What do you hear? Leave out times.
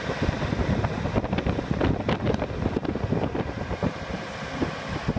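Hydraulic chain jack rig and its power unit running loudly under test, a steady machine drone with continual rattling and clanking of steel.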